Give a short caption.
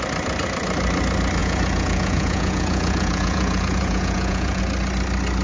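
Diesel engine of a 2015 Case 650L crawler dozer running at idle, a steady low engine note whose pitch steps a couple of times.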